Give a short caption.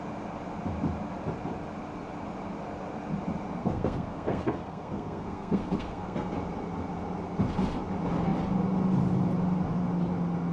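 Tram running along its track with a steady rolling rumble.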